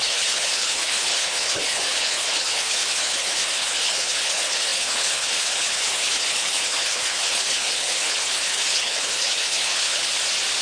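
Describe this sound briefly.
Rain falling on a waterhole's surface: a loud, steady hiss.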